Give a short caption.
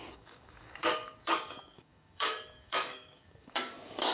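Click-type torque wrench set to 60 ft-lb clicking over as the lift's floor anchor bolts reach torque.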